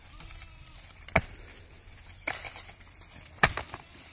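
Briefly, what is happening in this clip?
Rams butting heads in a fight.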